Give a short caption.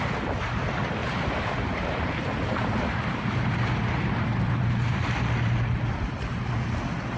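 Steady wind blowing on the microphone, with waves washing against a rocky lake shore.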